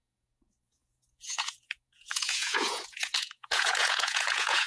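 Plastic zip-lock bags crinkling as they are handled, in several irregular crackly bursts that start about one and a half seconds in.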